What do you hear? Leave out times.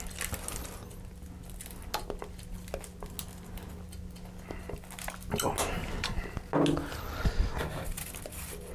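Close-miked biting and chewing of pizza, with bouts of crunching crust and wet mouth clicks coming and going.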